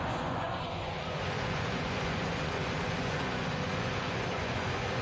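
Diesel transit bus engine idling close by with a steady, even hum.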